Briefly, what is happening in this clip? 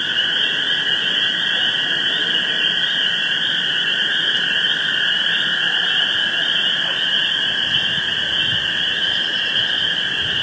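Chorus of spring peepers and gray tree frogs calling together. It is a steady, unbroken mass of calls in two pitches, a higher band and a lower one, with no pause.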